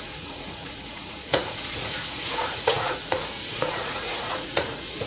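Diced onion and green bell pepper sizzling as they soften in a deep nonstick pan. From about one and a half seconds in, a wooden spoon stirs them, giving several sharp scraping knocks against the pan.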